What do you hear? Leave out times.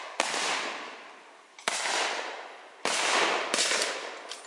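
Blank gunfire from WWII-era rifles and small arms.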